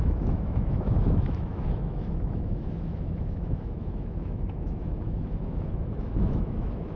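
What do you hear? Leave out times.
Wind buffeting the microphone: a loud, deep rumble that swells and eases in gusts.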